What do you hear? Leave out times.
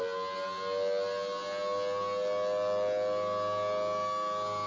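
Federal Signal Thunderbolt 1003 siren winding up.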